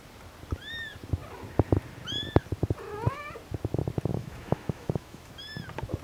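Very young kitten mewing: about four short, high-pitched mews, one of them a quick rising run of little cries, with soft clicks and rustles of movement in between.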